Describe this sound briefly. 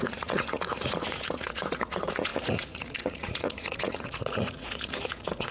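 A small dog licking and eating soft puree from a stainless-steel tray: a steady run of quick wet licks and clicks of tongue and teeth against the metal.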